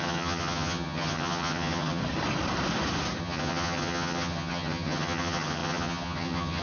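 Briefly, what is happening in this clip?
Freight train of tank cars and boxcars rolling steadily past, its steel wheels clattering over the track in a repeating rhythm.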